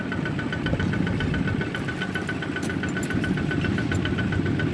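Kubota ZT140 single-cylinder diesel engine of a two-wheel walking tractor running steadily, with a rapid, even knocking beat.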